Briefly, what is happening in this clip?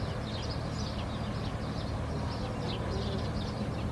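Small birds chirping on and off over a steady low drone, the engine of an approaching cargo ship, which grows slowly louder.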